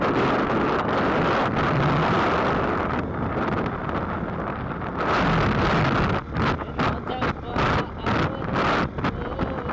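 Wind rushing over a phone microphone on a moving motorcycle, with the motorcycle's engine running underneath. The wind buffets in rapid gusts in the last few seconds.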